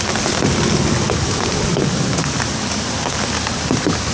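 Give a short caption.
Rain falling on an umbrella: irregular single drops tapping on the canopy, a few of them much louder, over a steady hiss of rainfall.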